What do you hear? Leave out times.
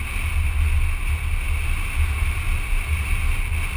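Vehicle driving along a paved road, heard as a steady low rumble of wind and road noise with a steady hiss above it, picked up by a camera mounted on the outside of the vehicle.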